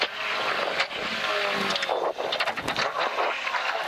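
Toyota AE86 rally car's engine heard from inside the cabin, slowing for a hairpin and dropping down to first gear, its pitch falling and rising, with several sharp cracks along the way.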